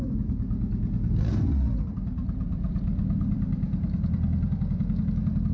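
A lowered Honda Civic EK hatchback's engine running low and steady as the car creeps along at walking pace. There is one brief louder swell about a second in.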